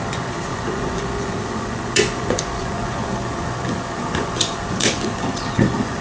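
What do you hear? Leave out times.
Small, irregular metal clicks and taps from the steel levers and spring wires of an opened lever lock being fitted back into the lock case by hand.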